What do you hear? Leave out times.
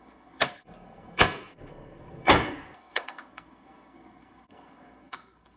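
Plastic clicks and knocks from a Keurig single-serve coffee maker being handled, its lid opened and shut.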